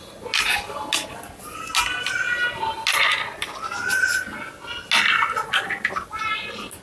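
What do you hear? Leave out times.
Metal knitting needles clicking and tapping irregularly as strips of saree fabric are knitted.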